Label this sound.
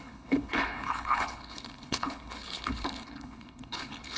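plastic bag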